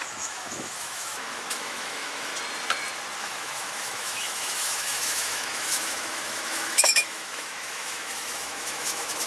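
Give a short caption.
Busy street ambience with a steady wash of traffic noise, broken by a few sharp clinks and knocks.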